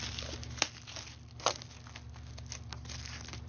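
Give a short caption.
Clear plastic shrink wrap being torn and peeled off a DVD box set, crinkling throughout.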